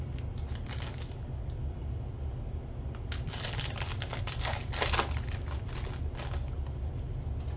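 Foil wrapper of a Select football trading-card pack being torn open and crinkled, with the cards clicking as they are handled. The crackling comes in a brief patch about half a second in and is thickest between about three and five seconds in, over a low steady hum.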